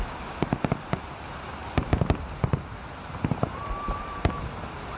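Aerial fireworks shells bursting in a large salute display: irregular sharp bangs, several coming in quick clusters, over a steady background rumble.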